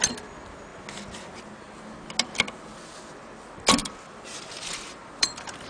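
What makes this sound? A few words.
sewing machine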